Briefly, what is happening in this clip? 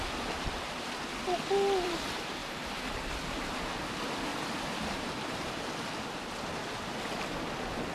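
Sea swell washing and breaking over shore rocks, a steady rush of surf.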